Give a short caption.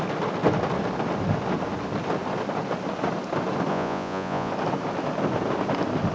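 Heavy rain falling steadily in a continuous hiss, with a few short low thuds.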